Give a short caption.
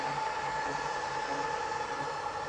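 Rieco-Titan electric camper jacks lowering a truck camper onto a pickup bed, their motors running with a steady whine.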